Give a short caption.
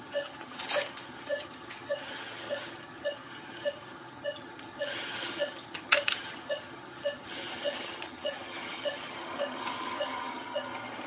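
Anesthesia patient monitor beeping in time with the anesthetized dog's pulse.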